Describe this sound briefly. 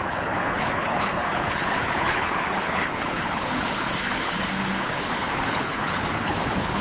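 Road traffic and diesel excavators at roadworks, a steady mix of engine and tyre noise.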